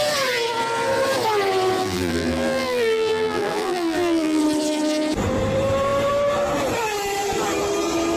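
Superbikes passing at high speed, their high-revving engines dropping sharply in pitch as each goes by. A second pass begins about five seconds in, with its note falling again near the end.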